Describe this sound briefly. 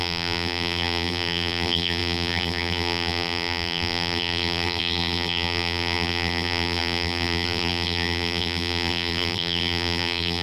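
Steady high-pitched insect drone with many short bird chirps scattered over it.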